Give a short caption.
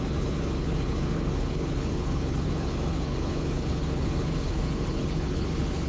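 Helicopter in flight: a steady, loud drone of engine and rotor, with several constant tones over a low rumble.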